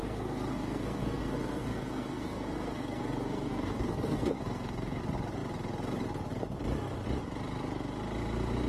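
Hero XPulse 200's single-cylinder four-stroke engine running as the motorcycle rides over rough ground, with a few knocks midway and the engine louder near the end.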